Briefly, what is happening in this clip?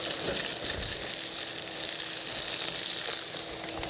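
Ridgid shop vacuum running: a steady hum under rushing air as its hose sucks up loose dirt from the rim of a post hole, with a few brief knocks of grit and small stones going up the hose.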